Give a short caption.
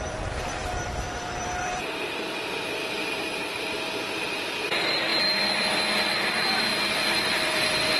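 Steady jet-engine and ground-equipment noise on an airfield apron.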